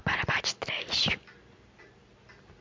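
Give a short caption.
Close-miked ASMR of fidget toys: soft whispering mixed with the taps, scrapes and crinkles of toys handled right at the microphone.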